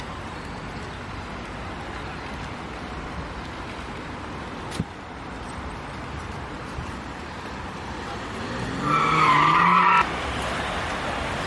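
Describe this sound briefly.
City street traffic: cars passing with a steady low rumble.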